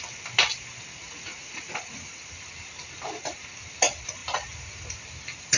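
Small fish frying in oil in a pan: a faint steady sizzle broken by several sharp pops and crackles.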